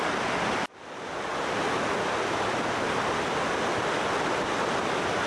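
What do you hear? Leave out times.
Whitewater rapids of a shallow rocky river rushing with a steady, dense hiss.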